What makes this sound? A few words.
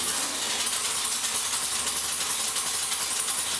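car engine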